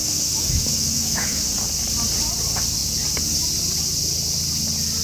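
A chorus of cicadas making a steady, high-pitched drone without pause.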